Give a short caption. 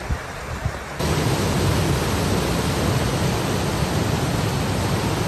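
Steady rush of a shallow stream running over stones.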